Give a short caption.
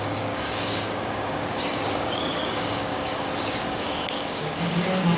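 Outdoor ambience of birds chirping and calling at intervals over a steady background hiss.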